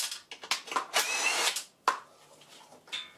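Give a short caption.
Power drill/driver run in repeated short bursts, its whine rising in pitch as the motor spins up each time, undoing bolts at the flywheel end of a Ford 1.0 EcoBoost engine.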